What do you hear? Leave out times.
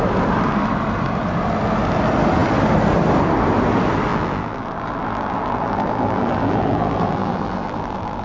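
Heavy lorries driving past one after another on a wet road, diesel engines running under tyre hiss: a Volvo FH tractor unit first.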